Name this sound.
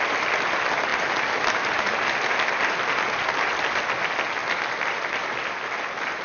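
applause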